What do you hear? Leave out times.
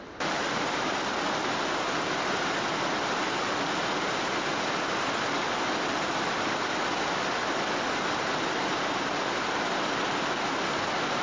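Shallow river water running over stones, a steady rush.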